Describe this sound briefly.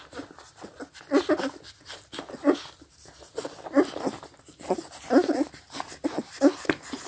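Four-week-old Scottish deerhound puppies suckling at their mother.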